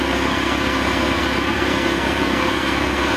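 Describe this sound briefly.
Diesel power unit of a track-mounted Plasser & Theurer APT 1500 RA flash-butt rail welding machine running steadily.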